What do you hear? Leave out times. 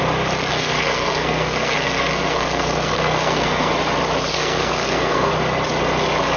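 Power King stump grinder running steadily, its engine holding a constant pitch under a dense, rough mechanical noise.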